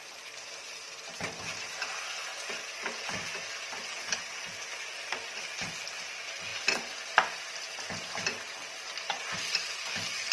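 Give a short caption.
Chicken pieces sizzling in a frying pan while a wooden spatula stirs and turns them. Scrapes and knocks against the pan come irregularly for most of the first two-thirds.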